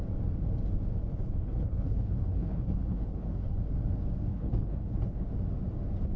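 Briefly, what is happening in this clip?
Hino Blue Ribbon City bus's P11C straight-six diesel engine running, heard from inside the cabin with a window half open.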